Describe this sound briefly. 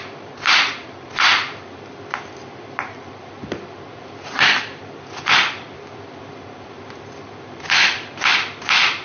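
Knife cutting watermelon rind into cubes on a wooden cutting board.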